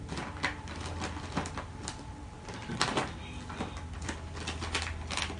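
A Norwegian Forest Cat rummaging in a leather bag: scattered small rustles, scratches and taps as it paws and noses at the contents, a little louder about two and a half seconds in, over a faint steady hum.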